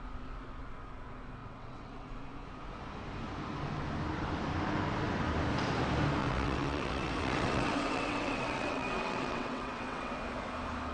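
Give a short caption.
Steady rumble of motor traffic, with a low engine drone that shifts in steps.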